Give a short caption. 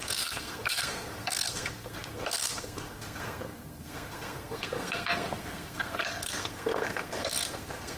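Hand socket ratchet clicking in short repeated strokes, in irregular runs, as the bolts holding a tractor's clutch assembly to the flywheel are run down.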